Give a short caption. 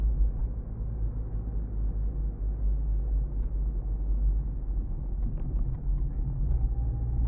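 Steady low engine and road rumble heard from inside a moving car.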